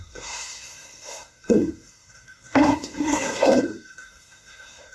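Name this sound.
rolling pin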